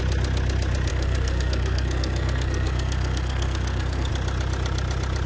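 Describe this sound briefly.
Four-cylinder common-rail diesel engine idling steadily with a fast, regular knocking from inside the engine, which the mechanic puts down to a problem with the crankshaft, a piston or a connecting-rod bearing.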